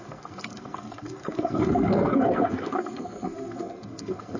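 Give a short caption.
Scuba regulator breathing heard underwater.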